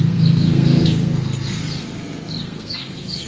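Birds chirping: short high chirps that fall in pitch, two or three a second. Under them is a low rumbling noise that swells about half a second in and fades again.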